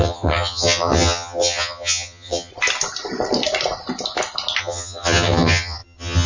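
Vadai deep-frying in hot oil in an aluminium kadai on a lowered flame, a steady sizzle with many irregular small crackles and pops. Near the end the sound cuts out for a moment, followed by a brief low hum.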